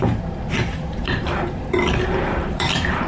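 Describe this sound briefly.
Metal spoon stirring soaked sago pearls and sugar in a ceramic bowl, scraping and clinking against the bowl in irregular strokes.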